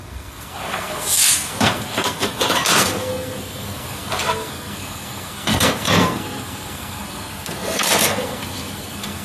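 A metal baking tray knocking and scraping on an oven's wire rack as it is slid in and out. There are about five sharp clanks, the loudest around three and six seconds in.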